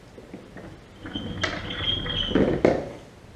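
Handling noise of hand puppets and props being moved on a wooden table: faint clicks at first, then louder rustling and knocks from about halfway through, with a sharp knock about two and a half seconds in.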